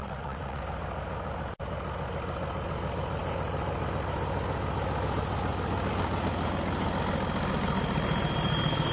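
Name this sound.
diesel locomotive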